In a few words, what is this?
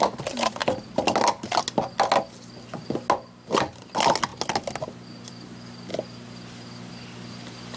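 stacking cups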